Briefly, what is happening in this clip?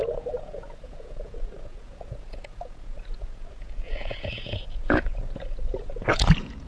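Action camera under river water.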